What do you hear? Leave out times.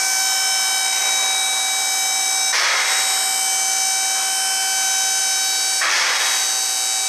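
Vehicle lift of an alignment rack raising a van.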